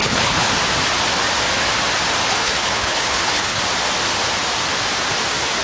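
Steady outdoor background hiss with no clear single source; a low gusty rumble of wind on the microphone fades out right at the start.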